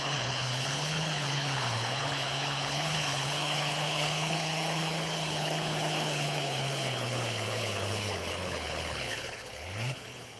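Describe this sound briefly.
Super Farm class pulling tractor's diesel engine running hard at high revs under load, its pitch wavering up and down.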